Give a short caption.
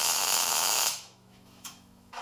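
MIG welder tack-welding a small steel ring onto a square-tube steel frame.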